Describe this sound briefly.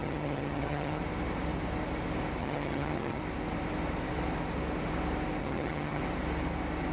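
Class D445 diesel locomotive drawing a passenger train away.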